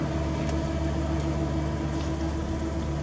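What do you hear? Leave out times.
CAT 305E2 mini excavator's diesel engine running steadily under working load as the boom and bucket dig rubble, with a hydraulic whine that comes and goes.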